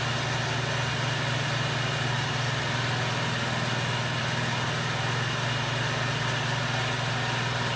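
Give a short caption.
Heat gun fan motor running steadily: a low electric hum under a rushing-air hiss.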